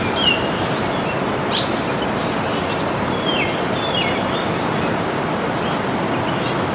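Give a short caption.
Several birds chirping and calling in quick, short chirps over a steady background hiss.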